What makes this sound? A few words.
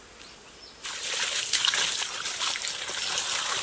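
pouring water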